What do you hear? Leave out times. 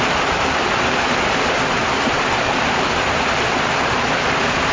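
Steady rush of water pouring into a stone-edged bathing pool, churning white where it flows in.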